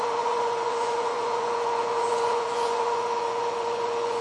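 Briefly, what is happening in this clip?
Motor-driven rotating neodymium magnet drum spinning at about 7,000 RPM: a steady whir carrying one high, unchanging whine.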